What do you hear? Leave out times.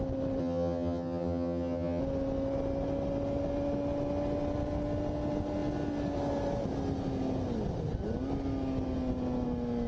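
Motorcycle engine at speed on track, heard from an onboard camera under heavy wind rush. The engine note climbs slowly in each gear and drops in pitch at the gear changes.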